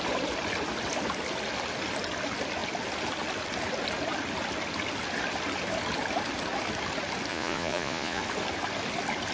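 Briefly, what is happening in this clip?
Shallow stream water running steadily over flat rocks.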